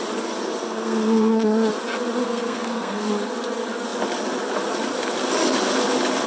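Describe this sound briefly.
A mass of Saskatraz honeybees buzzing steadily as the package is shaken out into the hive.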